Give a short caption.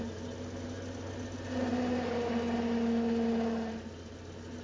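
Boom truck engine idling.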